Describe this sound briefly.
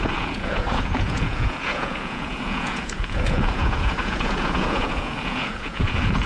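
Mountain bike rolling fast down a frozen gravel trail: wind buffets the microphone in a heavy, uneven rumble over constant tyre noise, with frequent knocks and rattles as the bike hits bumps.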